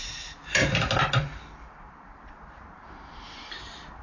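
Hand tools being handled on a wooden workbench: a quick run of clicks and knocks about a second in, then faint scratching of a marking tool along a small square on oak near the end.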